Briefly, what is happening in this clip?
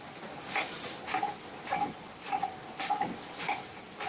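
Foot-driven potter's wheel turning.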